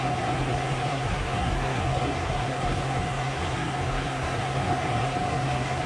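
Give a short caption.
A machine running steadily: a constant drone with a whine held on one pitch.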